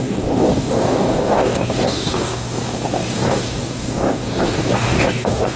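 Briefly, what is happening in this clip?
Gas brazing torch flame hissing steadily while a flux-coated bronze brazing rod is melted onto red-hot cast iron, with many small irregular crackles and ticks.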